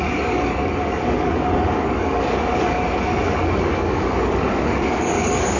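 Yokohama Municipal Subway Blue Line train with Mitsubishi GTO-VVVF traction arriving at an underground platform, its rumble growing louder as it comes out of the tunnel. A high-pitched squeal begins near the end as it slows for the station.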